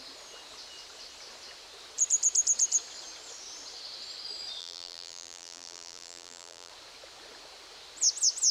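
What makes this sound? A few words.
grey wagtail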